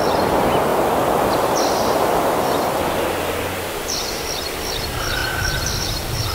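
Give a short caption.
Countryside ambience fading in from silence: a steady rushing noise with trains of rapid, high-pitched chirping and a few short calls.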